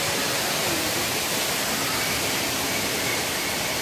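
Steady rushing hiss that holds an even level throughout.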